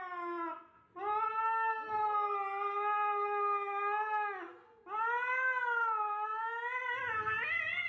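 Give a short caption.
Orange tabby cat caterwauling at another cat through a window pane: about five long, drawn-out yowls that waver up and down in pitch, with short breaks between them.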